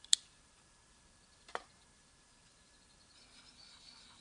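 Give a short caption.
Wood being worked with hand tools: scattered sharp knocks and clicks.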